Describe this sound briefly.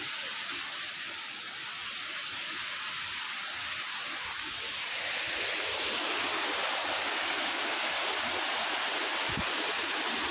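Small waterfall pouring over rocks.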